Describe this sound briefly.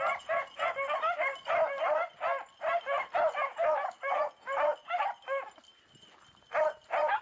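A pack of beagles in full cry: many hounds baying over one another as they run a rabbit's track.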